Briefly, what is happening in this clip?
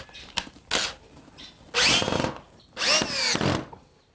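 Cordless drill driving 1-inch screws into wood: a few short bursts.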